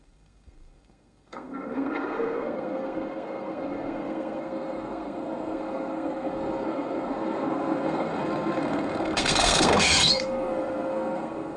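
Metal-cutting lathe starting about one and a half seconds in, its pitch rising as it spins up, then running steadily with a whine while turning metal at raised speed. Near the end a loud, harsh crash of about a second as the cutting tool (the cutter bit) breaks; the lathe keeps running afterwards.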